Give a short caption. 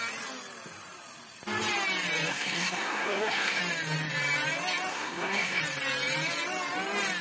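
Electric hand planer running and cutting along a wooden plank, its motor pitch sagging and recovering as the blades bite over repeated passes.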